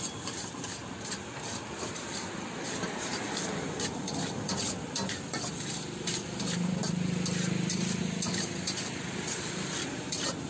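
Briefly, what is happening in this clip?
A spatula scraping and clacking against a wok as gobi manchurian is stirred, in runs of quick knocks, over a steady sizzle of frying.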